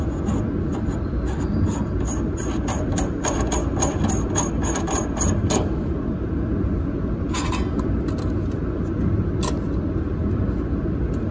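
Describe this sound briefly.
Steady low rumble of machinery running.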